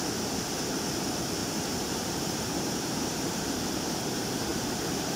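Flash-flood runoff, muddy and swollen, pouring through a rocky stream's rapids: a steady, even rush of churning water.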